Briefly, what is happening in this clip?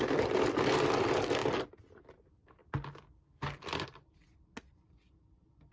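Hard plastic toy parts clattering and scraping in irregular bursts as hands rummage through a plastic storage bin.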